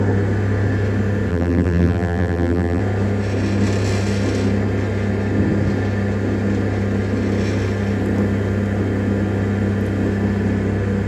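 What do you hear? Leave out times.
Freshly reconditioned JW Ratcliffe and Sons electric potter's wheel running at a steady speed: an even motor hum with a low tone underneath.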